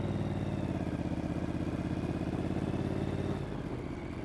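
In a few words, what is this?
motorcycle engine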